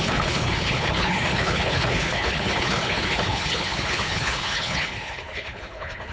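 Goods train wagons and brake van rumbling and clacking over the rail joints as they run away, the sound fading, with a few sharp clicks from the wheels. The sound drops lower about five seconds in.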